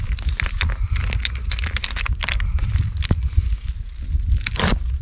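Dry brushwood being snapped and pulled from a shrub by hand: a run of sharp cracks and twig crackles, with a louder cluster of snapping near the end, over a steady low rumble.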